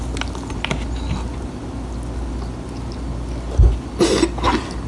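Mouth sounds of eating crispy fried chicken: a bite at the very start, then quiet chewing. About four seconds in come a couple of short, loud throat sounds.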